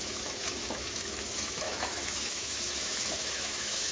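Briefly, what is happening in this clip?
Sliced onions frying in hot oil in an aluminium pressure cooker, a steady sizzle as they are sautéed to soften, with a steel ladle stirring through them.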